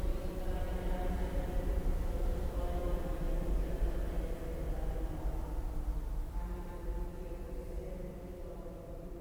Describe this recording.
some women (italian?) praying in the empty church. recorded june 4, 2008. - project: "hasenbrot - a private sound diary"